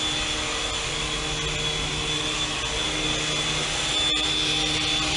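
Syma S107G coaxial micro helicopter flying, its small electric motors and rotors whirring steadily, with a high motor whine over the rotor hum.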